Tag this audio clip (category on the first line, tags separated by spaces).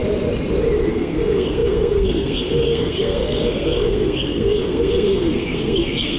Soundscapes > Nature
weather-data modified-soundscape sound-installation nature data-to-sound soundscape Dendrophone raspberry-pi natural-soundscape artistic-intervention field-recording phenological-recording alice-holt-forest